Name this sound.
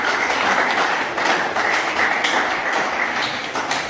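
applause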